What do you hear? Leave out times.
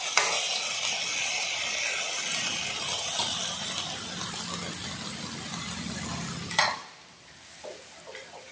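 Spatula scraping and clacking against a metal wok as frog meat and basil leaves are stir-fried, over a steady sizzle.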